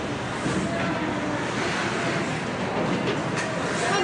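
Steady din of an indoor ice rink during a hockey game: skates on the ice and the hum of the arena, with faint voices under it and no single sharp event.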